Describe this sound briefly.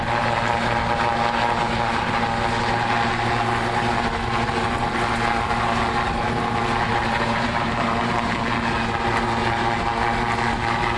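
Search-and-rescue helicopter hovering low over the sea, its rotor and turbine engines running steadily at an even pitch.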